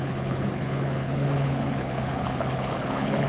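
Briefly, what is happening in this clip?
Vehicle engines running at low speed, their revs rising and falling.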